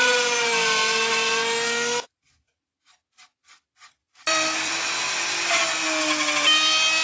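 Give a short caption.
Hand-held electric plunge router starting up with a quickly rising whine and cutting into wood, its pitch dipping and recovering as the bit loads in the cut.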